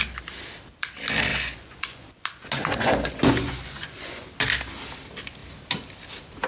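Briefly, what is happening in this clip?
Irregular clicks, taps and short scraping sounds as a small cardboard RC car and its parts are handled during a test, with a few louder scrapes scattered through.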